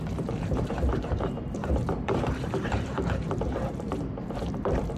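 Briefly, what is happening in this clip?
Wooden spatula stirring and scraping scrambling eggs and onion-tomato masala around a nonstick frying pan, the wet mixture squelching, with a few sharp knocks of the spatula against the pan.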